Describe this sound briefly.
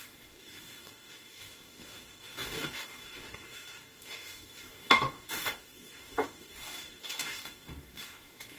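Kitchen handling noises: scattered light knocks and rustles.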